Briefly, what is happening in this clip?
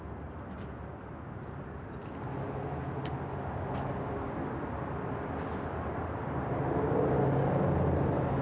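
City street traffic.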